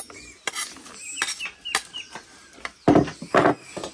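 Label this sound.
rooster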